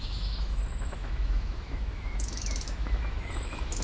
cologne, stadtgarten, gehweg nord, parkbank
auf gehweg an parkbank stehend -
stereofeldaufnahmen im juni 08 - nachmittags
project: klang raum garten/ sound in public spaces - in & outdoor nearfield recordings